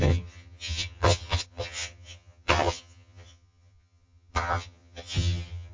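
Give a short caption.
Handling noise of hand tools and a laptop's plastic case on a desk: an irregular string of clicks, taps and scrapes.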